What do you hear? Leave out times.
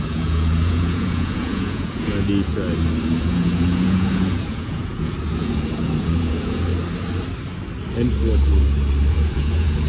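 Road traffic: car and truck engines running as vehicles pass.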